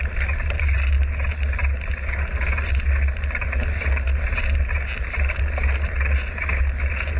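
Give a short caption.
A vehicle in motion: a steady, loud running noise with a heavy low rumble and no breaks.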